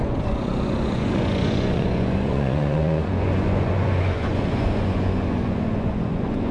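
Bajaj Avenger 150's single-cylinder engine pulling the bike along, its pitch rising, dropping sharply about three seconds in, then rising again, over heavy wind and road rumble on the microphone.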